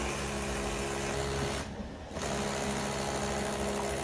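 A small motor running steadily, in two stretches of about two seconds with a short break between.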